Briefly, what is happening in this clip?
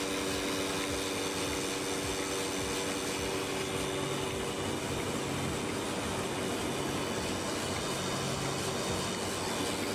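Portable bucket milking machine's vacuum pump running steadily as it milks a cow, a constant even hum with no change in pitch or level.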